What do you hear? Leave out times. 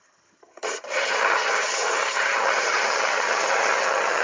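Pressure washer gun spraying a jet of water into a plastic bucket of car shampoo, whipping it into foam, with the washer's pump motor humming steadily underneath.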